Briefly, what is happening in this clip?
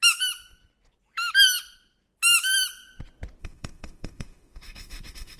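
An orange rubber stress ball squeezed and kneaded by hand: rapid clicking.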